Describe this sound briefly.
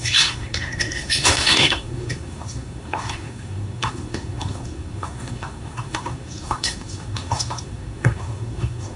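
Hands pressing and poking slime in a glass dish, making sticky crackling and popping clicks.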